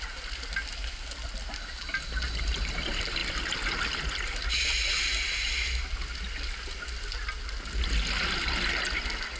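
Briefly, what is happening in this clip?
Scuba breathing heard underwater through the camera housing.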